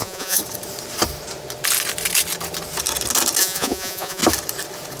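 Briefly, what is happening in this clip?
Scattered small clicks and rustles of hands handling wires and pushing plastic wire connectors into the headers of a 3D printer's control board.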